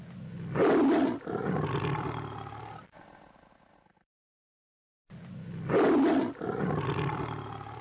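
A big cat roaring: the same roar is heard twice, about five seconds apart. Each starts with a loud call and fades out over about three seconds, with dead silence in between, as from a repeated roar clip.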